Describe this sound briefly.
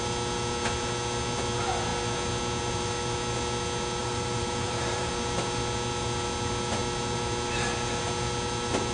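Steady electrical hum made of several constant tones over a low hiss, with a few faint, scattered clicks.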